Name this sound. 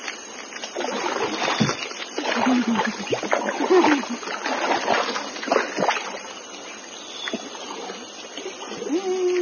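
water splash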